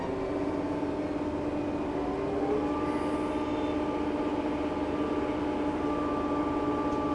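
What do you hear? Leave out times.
Kubota M4D-071 tractor's diesel engine running steadily under pulling load.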